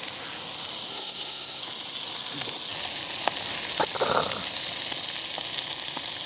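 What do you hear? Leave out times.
Meat sizzling as it cooks, a steady high hiss that grows louder and softer a few times.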